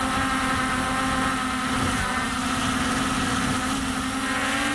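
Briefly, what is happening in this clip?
Hubsan X4 H501S quadcopter's brushless motors and propellers whining in flight.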